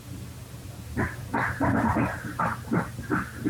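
A faint run of about eight short voice-like sounds, beginning about half a second in and stopping just before the end.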